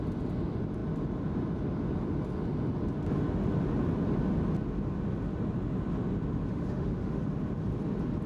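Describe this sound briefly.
Steady cabin noise inside a Boeing 737-600 on approach with flaps extended: the CFM56-7 engines running and air rushing past the fuselage, a loud, even noise heavy in the low end.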